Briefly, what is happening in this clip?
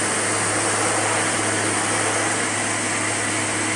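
Sebo Automatic X1 upright vacuum cleaner running steadily on carpet, with a constant high whine over its motor noise.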